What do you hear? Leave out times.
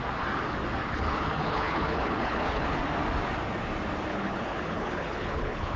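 Busy city road traffic.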